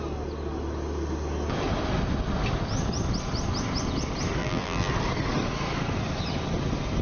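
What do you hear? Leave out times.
Street sound with a motor vehicle engine running steadily.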